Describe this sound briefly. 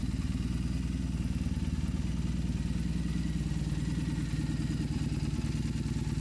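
Triumph Thruxton 900's 865 cc parallel-twin engine idling steadily.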